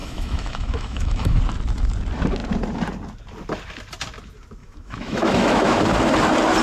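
A steel wheelbarrow loaded with rough stones rattling as it is pushed over stony ground. About four and a half seconds in, a loud rumbling clatter lasting about two seconds as the wheelbarrow is tipped and the stones slide and tumble out.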